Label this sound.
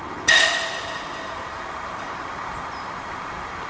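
ball impact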